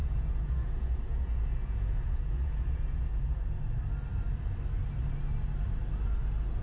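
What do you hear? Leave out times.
Troller 4x4 on the move, with a steady low rumble of engine and road noise.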